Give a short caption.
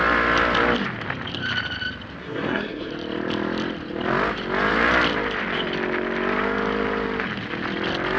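A 1000 cc UTV engine racing, heard from on board: the revs repeatedly climb and drop as the throttle is worked through the turns.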